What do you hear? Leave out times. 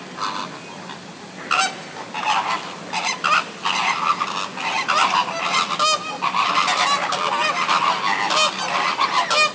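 A large flock of flamingos calling.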